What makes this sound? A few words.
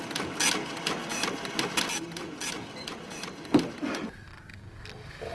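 clicking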